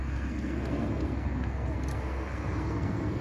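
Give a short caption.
Bicycle rolling along a dirt forest trail: a steady rumble of tyre and wind noise, with a few faint ticks.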